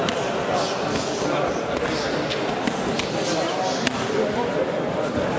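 Chatter of several voices echoing in a large sports hall, with several sharp smacks of strikes landing on kickboxing pads.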